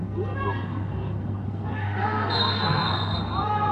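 Referee's whistle blown once, a single long steady shrill note starting about two and a half seconds in, most likely stopping play for a foul. Faint voices and a low hum run underneath, and the general noise swells as the whistle sounds.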